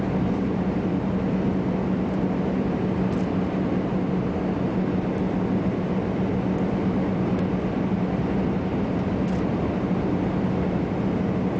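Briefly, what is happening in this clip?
Airbus A320 cabin noise on final approach: a steady rush of engine and airflow noise with a constant low hum under it.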